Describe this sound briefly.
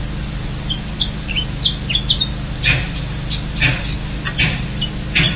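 Birds chirping. Short high chirps come first.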